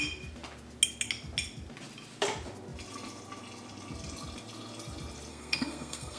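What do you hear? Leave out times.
A straw clinks against a glass jar a couple of times.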